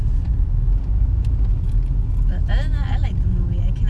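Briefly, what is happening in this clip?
Steady low rumble of a car's engine and tyres heard inside the cabin while it is driven, with brief snatches of talk.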